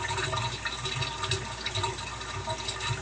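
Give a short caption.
Aquarium filter running: a steady trickle of moving water with a steady hum of several tones underneath.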